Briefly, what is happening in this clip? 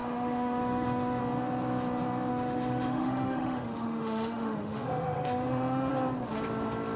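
Rally car engine heard from inside the cabin at speed on a gravel stage, its pitch climbing and dropping again and again as the driver works through the gears. Short clatters sound now and then over the engine.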